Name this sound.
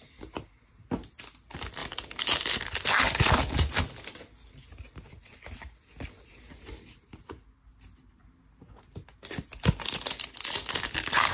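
card pack wrapper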